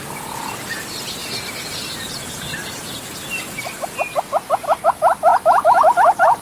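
A hornbill calling: a fast run of short, slightly rising notes, about seven a second, that starts about three and a half seconds in. Before it there are only faint chirps of small birds.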